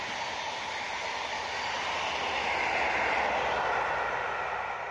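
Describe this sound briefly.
HST with Class 43 diesel power cars (Network Rail's New Measurement Train) passing at speed.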